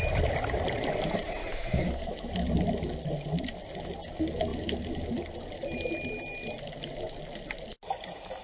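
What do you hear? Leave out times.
Underwater sound through a GoPro housing.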